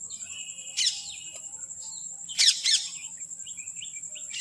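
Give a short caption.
Birds calling.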